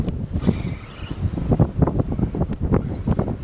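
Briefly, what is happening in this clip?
Wind buffeting the microphone in uneven gusts, with scattered small clicks and knocks.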